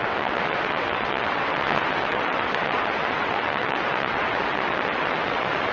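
Steady hiss of a trail camera's built-in microphone, with a faint thin high whine. No animal sound stands out.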